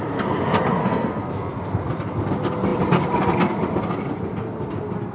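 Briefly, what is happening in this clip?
Electric city tram passing close by: a rising rumble of wheels on rail, with repeated clicks and knocks and faint whining tones that slide up and down in pitch.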